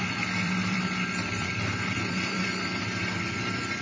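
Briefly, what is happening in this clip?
Motorised spindle with a cutting bit milling into a plexiglass sheet: a steady high motor whine and low hum under the gritty noise of the cut.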